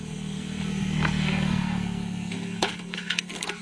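A motorcycle engine running steadily. It grows louder about a second in and eases off again, and a few sharp clicks follow near the end.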